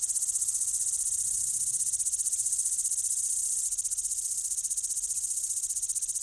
Unterbergstraße, Reit, Deutschland - CricketsBubblingWaterMix
Crickets in the evening mixed with the bubbling water of a small brook.